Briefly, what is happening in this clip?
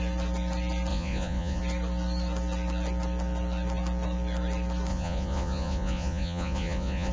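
Steady electrical mains hum: a low hum with higher buzzing tones over a hiss, not changing at all.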